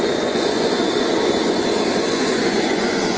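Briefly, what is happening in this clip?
Home-built KJ66 model gas turbine idling on its own after start-up: a steady jet rush with thin, high-pitched whines over it.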